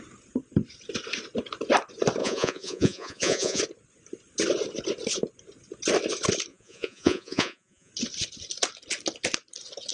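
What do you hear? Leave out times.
Plastic bags and paper wrapping crinkling and rustling as they are handled while drone parts are unpacked.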